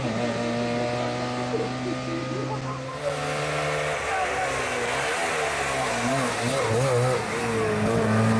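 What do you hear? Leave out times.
Trabant P60 rally car's two-stroke twin-cylinder engine revving hard as it accelerates.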